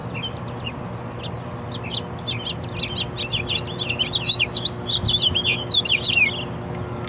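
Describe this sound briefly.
A house finch singing in two long, rambling bouts of quick warbled chirps with a pause between.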